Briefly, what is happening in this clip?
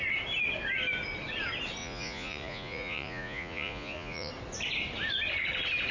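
Songbirds singing: a near-continuous run of quick chirps and trills, busier in a few stretches, over a faint background hiss.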